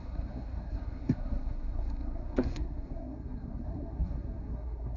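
Motor vehicle running steadily, a low rumble with a few faint knocks.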